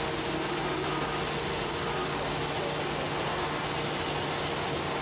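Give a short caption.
Hitachi Seiki HG630 horizontal machining centre running: a steady hiss over a constant low hum.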